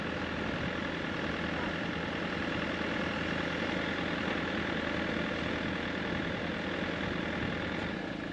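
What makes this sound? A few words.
excavator engine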